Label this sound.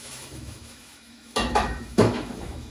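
knock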